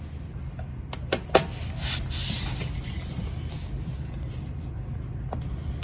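Screwdriver turning the roller adjustment screw in the bottom of an aluminium patio screen door frame to raise the door: a couple of sharp clicks of metal on metal about one and a half seconds in, then a brief scraping, over a low steady rumble.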